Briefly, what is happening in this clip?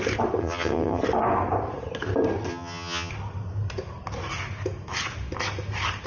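A plastic spatula scraping ground spice paste out of a stone mortar, with a run of knocks and taps against the mortar and pot.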